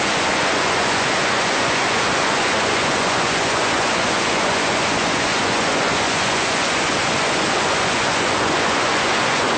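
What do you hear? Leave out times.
Loud, steady rush of wind and tyre noise from a car driving at freeway speed.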